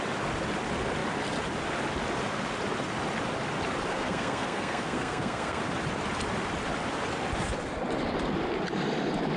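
Mountain creek rushing steadily over rocks, a little louder near the end, with a few faint clicks in the last few seconds.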